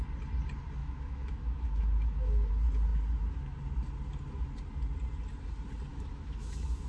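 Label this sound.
car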